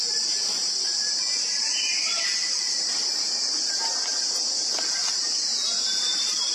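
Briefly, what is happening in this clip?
Steady high-pitched drone of rainforest insects, with scattered short bird calls rising and falling over it.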